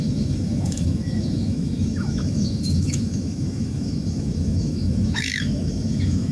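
Scattered short, faint bird chirps and one louder, harsh squawk about five seconds in, over a low steady rumble.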